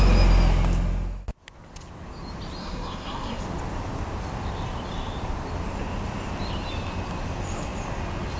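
Low rumble of a lorry's diesel engine running close by, which cuts off abruptly about one and a half seconds in. After it comes a steady outdoor background of distant traffic with a few faint bird chirps.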